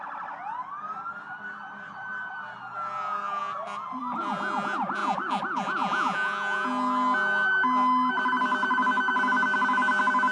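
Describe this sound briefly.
Several emergency-vehicle sirens from a police SUV and a fire engine sounding at once, overlapping: slow rising-and-falling wails mixed with fast yelps.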